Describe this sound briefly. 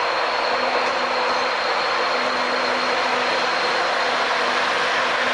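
British Rail Class 91 electric locomotive and its InterCity coaches rolling past slowly with a steady rumble.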